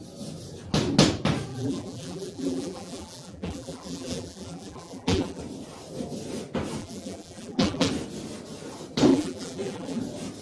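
Chalk scratching and tapping on a blackboard as words are written: short rasping strokes, with a few sharper taps scattered through.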